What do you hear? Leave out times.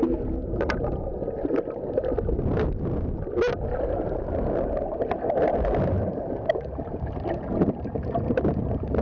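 Muffled underwater sound of moving water and bubbles, heard from below the surface, with many small clicks and a steady low hum.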